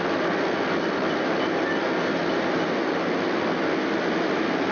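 Diesel passenger locomotive running as it rolls slowly along the tracks: a steady, even noise with no distinct clanks, squeals or horn, on an old film soundtrack.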